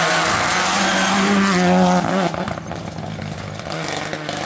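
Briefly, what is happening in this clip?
Rally cars passing one after another at full throttle, engines revving up and falling back through gear changes, with tyres squealing in the corners. The sound cuts abruptly between cars several times.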